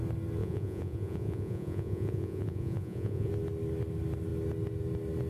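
Cabin noise of a Boeing 737-800 climbing out after takeoff, heard inside the cabin beside the wing: the CFM56-7B turbofans' steady drone, with a few steady hum tones over a low rumble of engine and airflow.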